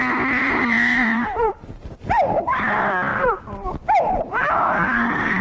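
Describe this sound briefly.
Infant crying hard in long wails, broken by short gasps and choppy breaks. Her cry is interrupted by rhythmic pressure on her ribs during contact-breathing chest physiotherapy for cystic fibrosis, which forces out each exhalation to bring up mucus.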